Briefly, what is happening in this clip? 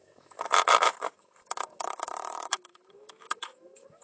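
Metal parts of an old angle grinder being handled as its cutting disc and flange come off the spindle: clinks, rattles and scraping.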